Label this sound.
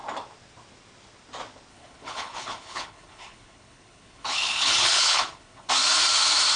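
cordless drill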